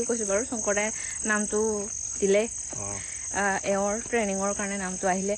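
Night insects chirring in one steady, high-pitched band, under a woman talking.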